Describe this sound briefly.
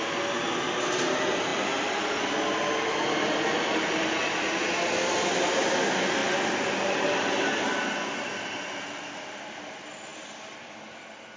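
Class 323 electric multiple unit pulling away from the station: its traction motors whine, rising in pitch as it gathers speed, over the running noise of wheels on rail.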